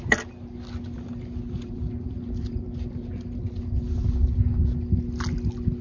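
Fishing tackle being handled on a pier: a few sharp clicks and knocks just after the start, and two more near the end, over a steady low rumble and a faint steady hum.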